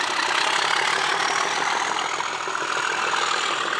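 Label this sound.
locomotive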